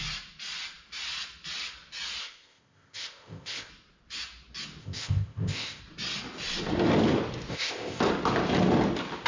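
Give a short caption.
Aerosol spray can being shaken.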